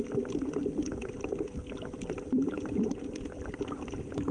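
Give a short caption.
Muffled underwater noise picked up by a camera held below the surface while snorkelling: low gurgling and water movement.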